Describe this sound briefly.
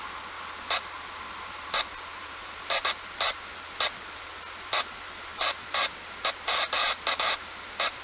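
Steady loud hiss like radio static, broken by irregular short crackling clicks that come in clusters.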